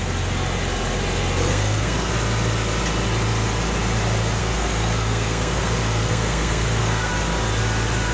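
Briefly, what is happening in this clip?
Ariens GT19 garden tractor engine running steadily with its front snowblower.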